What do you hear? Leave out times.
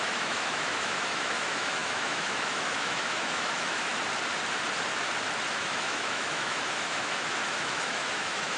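Heavy tropical rain pouring down steadily, an even hiss of rain on leaves and ground.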